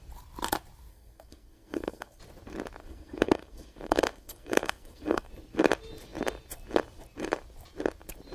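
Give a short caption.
Close-miked ASMR biting and crunching of hard white sticks: a long series of sharp, dry crunches.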